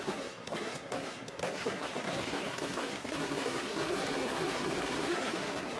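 Fireworks going off in a dense barrage: separate bangs at first, merging into a continuous loud crackle of overlapping reports from about two seconds in.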